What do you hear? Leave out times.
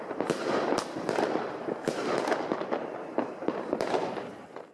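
Fireworks going off.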